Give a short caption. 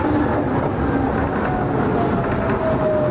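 Inside a Meitetsu 6000 series electric train car under way.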